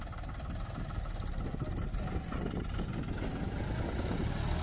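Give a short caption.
John Deere 5204 tractor's diesel engine running as it pulls forward with its tipping trailer raised, emptying a load of soil.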